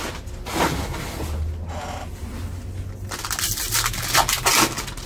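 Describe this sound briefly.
Trading-card packaging crinkling and tearing.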